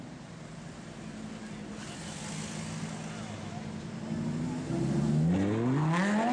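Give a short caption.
A supercar engine held at high, steady revs.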